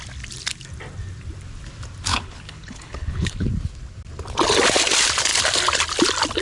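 Shallow muddy water sloshing and splashing around a bamboo plunge basket as it is pressed down and a hand gropes inside it. Quieter sloshing with a few sharp knocks over a low rumble at first, then loud, continuous splashing from about two-thirds of the way through.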